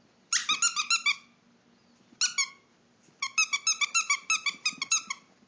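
A squeaky dog toy squeaking in three quick runs of high-pitched squeaks, several a second, as it is chewed.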